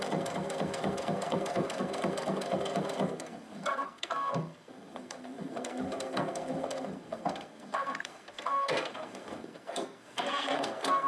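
Computerized sewing machine stitching through a quilt's binding at an even, rapid rhythm for about three and a half seconds. It then stops and starts in short runs, back-tacking a few stitches to finish the seam, with a few brief beeps in between.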